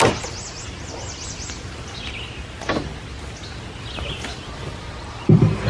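Long wooden rafter boards knocking as one is pulled off a lumber stack: two sharp wooden knocks just after the start, a fainter knock about two and a half seconds in, and a dull thud near the end. Birds chirp faintly in the background.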